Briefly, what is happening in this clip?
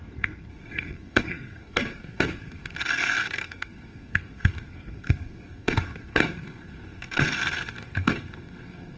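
Aerial firework shells bursting: sharp bangs at irregular intervals, well over a dozen.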